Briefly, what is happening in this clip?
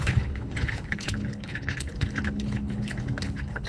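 Magic Square MS-02 Light of Peace transforming robot figure being handled and posed: irregular small clicks and light rattles of its parts being moved and set into place.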